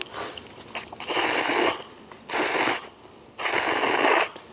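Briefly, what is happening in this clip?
Loud slurps while eating cup ramen.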